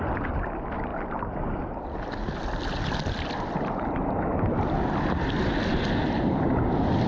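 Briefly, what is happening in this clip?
Ocean surf and rushing water with wind buffeting the microphone, steady and loud.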